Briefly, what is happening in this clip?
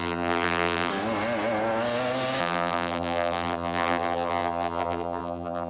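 Outlaw dirt kart engines running at racing speed. The pitch repeatedly drops and climbs back up as the karts slow for the turns and accelerate out of them.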